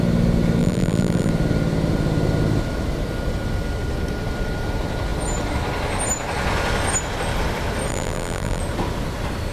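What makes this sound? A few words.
truck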